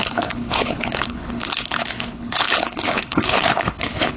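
Crinkling of a foil Pokémon trading card booster pack wrapper as it is handled, in irregular bursts with the loudest crackles a little past halfway.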